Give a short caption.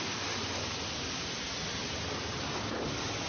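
Self-serve car wash high-pressure wand spraying water onto a car's body.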